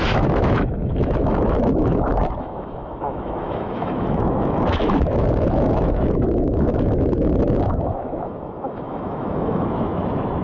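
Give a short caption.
Rushing whitewater and splashing, loud on a GoPro's microphone, from a kayak running a rapid, with rumbling buffeting on the mic.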